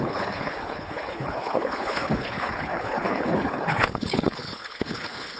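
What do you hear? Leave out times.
Sea water splashing and churning around a moving boat, with wind on the microphone.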